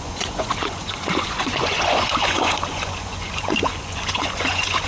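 A young puppy splashing and pawing through shallow water: an irregular run of quick splashes starting about half a second in, thickest in the middle.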